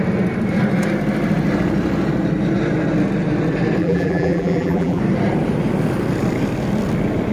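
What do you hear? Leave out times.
Motorcycle ridden along a street, heard from the rider's seat: engine running with wind and road noise.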